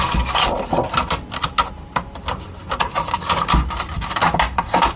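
Irregular clicks and light rattles of an LCD monitor's metal chassis and panel being handled and pressed into place, with a few sharper clicks near the end.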